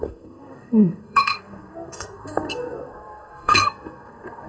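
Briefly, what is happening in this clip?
Metal cutlery clinking against plates and a stainless-steel bowl while eating: a handful of sharp separate clinks.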